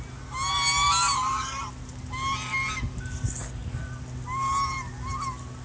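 White Chinese geese honking: a long, loud run of honks about half a second in, then several shorter honks. The uploader takes them for a little annoyed.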